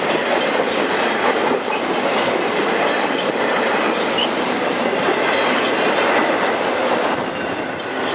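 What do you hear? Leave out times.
Empty autorack freight cars rolling past close by: a steady rumble and rattle of steel wheels on rail, with wheels clicking over the rail joints.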